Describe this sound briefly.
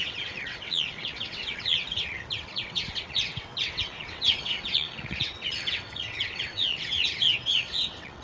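A flock of purple martins chirping and chattering around their gourd houses.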